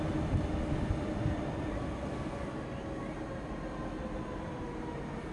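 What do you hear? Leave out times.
DB Class 146.5 electric locomotive and its Intercity double-deck coaches pulling away. An electric whine of several steady tones that slowly falls in pitch sits over rolling noise, and the whole sound fades as the train moves off, echoing under the station's train shed.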